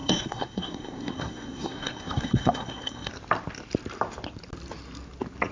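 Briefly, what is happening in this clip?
Close-miked chewing of jollof rice, with short scattered clicks as wooden spoons scrape and tap the plates.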